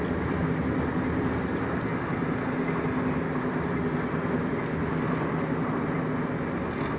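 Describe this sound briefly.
Steady engine and road noise inside the cab of a moving Ford vehicle as it drives along at an even speed.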